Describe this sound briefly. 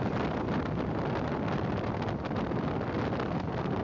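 Steady wind rushing over the microphone of a 2018 Yamaha NMAX 155 scooter cruising at about 50 km/h, with the scooter's engine and tyre noise running underneath.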